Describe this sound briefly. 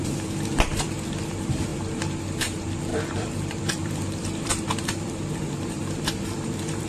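Eggs frying in hot oil in a nonstick wok: a steady sizzle scattered with sharp pops and crackles of spitting oil, over a steady low hum.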